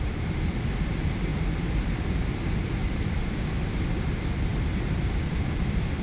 Soundscapes > Other
250829 022244 SA Airplane landing Binaural
Airplane landing (binaural, please use headset for 3D effects). I made this binaural recording while sitting almost in the back of an airplane ready for landing. First, one can hear the airplane flying slowly while some passengers are caughing, and the pilot’s announcement for landing at #00:26. Then, the plane will continue its way, and will land at #9:21. The recording continues until the aircraft slows down. Recorded in August 2025 with a Zoom H5studio and Ohrwurm 3D binaural microphones. Fade in/out and high pass filter at 60Hz -6dB/oct applied in Audacity. (If you want to use this sound as a mono audio file, you may have to delete one channel to avoid phase issues).
aircraft, airplane, ambience, announcement, atmosphere, binaural, engine, field-recording, flight, fly, flying, jet, landing, noise, passengers, people, plane, Saudi-Arabia, soundscape, travel, travelling, trip, voices